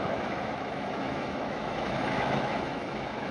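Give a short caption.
Rescue helicopter flying overhead at height with a person slung on a rope below it; its rotor and engine noise is a steady, even sound.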